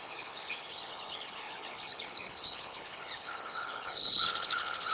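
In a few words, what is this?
spoon stirring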